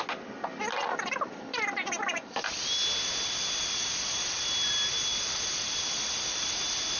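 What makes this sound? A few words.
router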